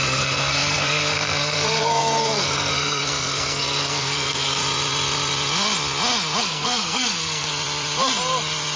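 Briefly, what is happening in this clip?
Small nitro (glow-fuel) engine of a Traxxas RC monster truck running.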